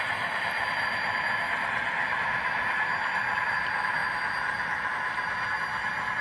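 HO scale model freight cars rolling along the track, a steady hiss of small metal wheels on the rails.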